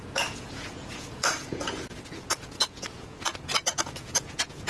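Metal spoon stirring seasoned raw silverfish in a ceramic bowl, clicking and scraping against the bowl. The clicks are irregular: a few at first, then coming more quickly from about halfway through.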